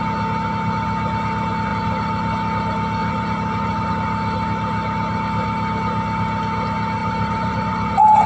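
Small electric centrifugal blower fan running steadily with a constant whine, blowing air over a phone circuit board to cool it after desoldering. A louder sound breaks in near the end.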